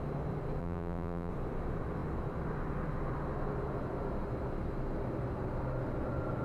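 Distant Falcon Heavy rocket engines heard as a steady low rumble, its loudness flickering.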